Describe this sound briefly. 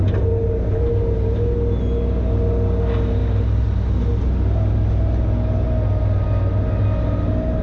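Bobcat 463 skid-steer loader running steadily under load while pushing dirt, heard from the operator's seat: a constant low diesel rumble, with a whine that rises and falls as the loader works.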